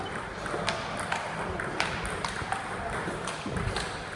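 Table tennis rally: the ball clicks off the paddles and the table in a quick, irregular string of sharp ticks, about two to three a second.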